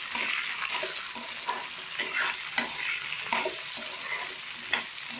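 Green peas frying and sizzling in hot oil in a metal kadhai while a metal spatula stirs them, scraping and clinking against the pan several times.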